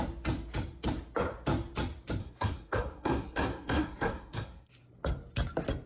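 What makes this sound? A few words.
mortar and pestle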